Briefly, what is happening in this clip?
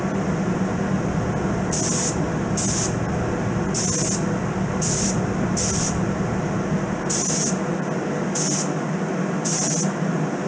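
Gravity-feed spray gun hissing in about fourteen short bursts as Cerakote coating is sprayed onto small hanging parts, over a steady low hum.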